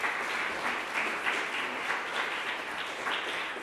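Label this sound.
applause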